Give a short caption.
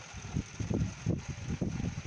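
Wind buffeting the microphone in uneven low gusts, over the faint snipping of scissors cutting a sheet of gasket paper.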